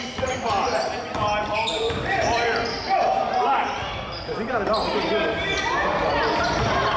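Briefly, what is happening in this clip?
Basketball game in a reverberant gym: a ball bouncing on the hardwood court amid a steady mix of voices from players and spectators calling out.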